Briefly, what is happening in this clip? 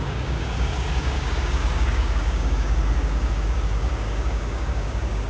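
Semi truck's diesel engine running, heard inside the cab as the truck creeps through a parking lot.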